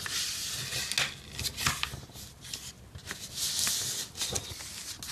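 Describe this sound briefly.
A sheet of paper being folded and creased by hand: dry rustling and sliding in irregular short bursts, with sharp little taps and clicks as the folds are pressed flat.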